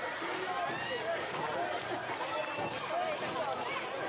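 Many Awa Odori dancers' voices calling out over one another, with a patter of dancing footsteps on the road.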